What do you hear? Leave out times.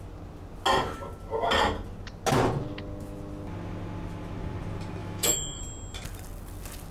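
Microwave oven being loaded and run: a few clunks and knocks of the door and a plate going in.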